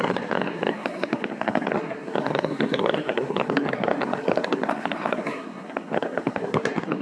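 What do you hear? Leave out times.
New Year fireworks going off in many places at once.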